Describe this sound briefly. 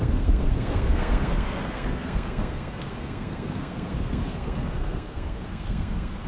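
Heavy rain pouring steadily.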